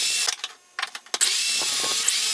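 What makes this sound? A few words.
electric drill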